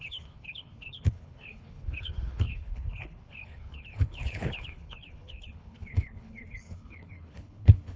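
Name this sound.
bird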